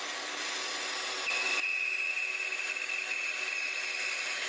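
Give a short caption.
Bandsaw running and cutting through a wooden workpiece with its template taped on, rough-cutting just outside the template.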